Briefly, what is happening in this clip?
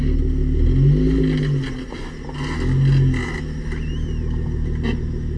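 Jeep Wrangler JK Rubicon engine running at low speed as it crawls over rough ground, its pitch rising and falling in a few brief swells as the throttle is worked.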